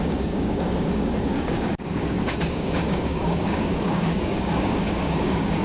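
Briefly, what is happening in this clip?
Passenger train in motion, heard from a window seat inside the coach: a steady, loud running noise of wheels on the rails.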